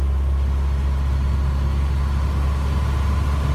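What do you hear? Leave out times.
Cessna 150's four-cylinder Continental O-200 engine and propeller droning steadily in cruise, heard from inside the cabin.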